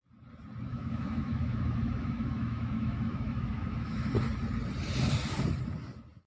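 Steady low rumble of a bus's diesel engine heard from inside the cabin, with a brief hiss about five seconds in. The sound drops out briefly twice.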